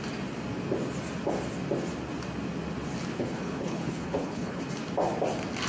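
Marker drawing and writing on a whiteboard: a scattering of faint short scratchy strokes and light taps over quiet room tone.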